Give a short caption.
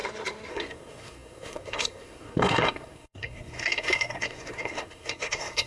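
Close handling noise: fingers scratching and rubbing on the inverter's plastic terminal cover.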